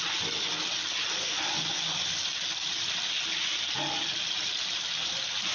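Steady sizzling of sliced carrots and vegetables frying in a wok, an even hiss, as hot tomato sauce is squeezed in over them.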